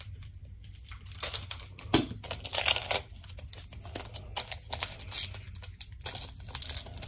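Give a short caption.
Crinkling and tearing of hockey card pack wrappers being opened by hand, with the cards inside handled: a run of irregular crackles and rustles.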